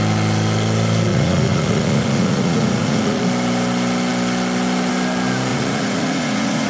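Portable fire pump's engine running flat out at high, steady revs, driving water through the hoses to the nozzles; its pitch creeps up slightly about four and a half seconds in.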